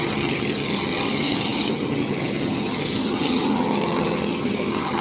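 Racing go-kart engines running hard, several karts at once, their pitch rising and falling as they pass through the turn.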